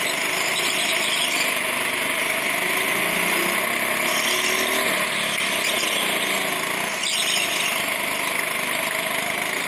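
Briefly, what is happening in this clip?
Go-kart engine running hard, its pitch rising and falling with the throttle through the corners, with tyres squealing on the track surface several times.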